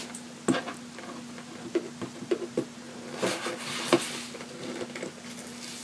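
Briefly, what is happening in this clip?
A small letter opener poking and scraping at the edge of a cardboard mailer box, giving scattered small clicks and scratches.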